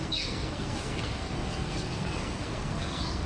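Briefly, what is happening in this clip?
Wild birds chirping.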